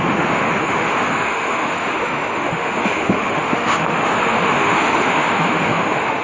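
Water washing along the hull of a timber Hartley TS21 sailing yacht under way, with wind on the microphone. A couple of light knocks about halfway through.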